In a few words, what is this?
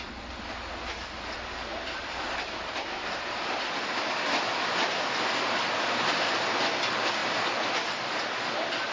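tagging machinery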